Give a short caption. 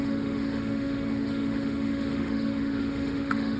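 Steady low mechanical hum, unchanging throughout.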